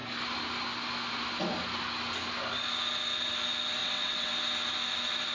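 Vertical pump of a water refilling system switching on and running steadily: an electric motor's even hum. A high, steady whine joins about two and a half seconds in.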